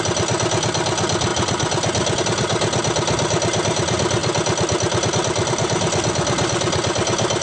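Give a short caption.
Outrigger fishing boat's engine running steadily at idle, loud and close, with a fast even beat.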